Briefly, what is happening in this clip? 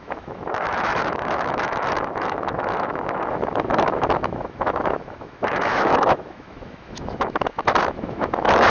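Wind buffeting the camera's microphone in uneven gusts, with scattered clicks.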